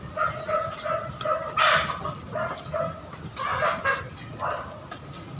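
Chickens clucking in short repeated calls, with one louder call about two seconds in, over a steady high drone of crickets or cicadas.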